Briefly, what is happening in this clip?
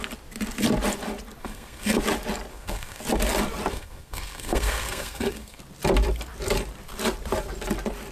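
Kitchen knife chopping octopus and fish bait on a wooden cutting board: irregular sharp knocks of the blade striking the board.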